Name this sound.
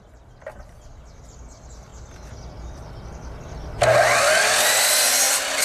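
miter saw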